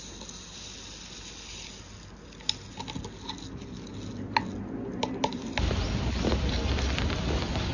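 A thin liquid trickling from a stick pouch into a ceramic mug, with a few faint drips and ticks. About five and a half seconds in, the sound switches abruptly to louder outdoor noise of steady rain.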